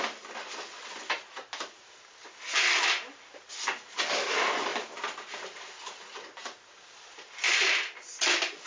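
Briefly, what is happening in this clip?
Dry horse feed being scooped from a sack and poured into a plastic bucket.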